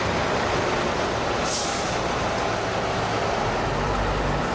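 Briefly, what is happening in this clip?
A convoy of diesel fire engines rolling past slowly with engines running.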